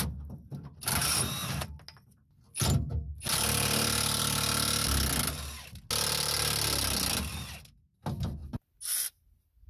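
Milwaukee M18 cordless impact wrench hammering out the bumper mounting bolts in bursts. There are short bursts, then two longer runs of about two seconds each, then only brief trigger blips near the end.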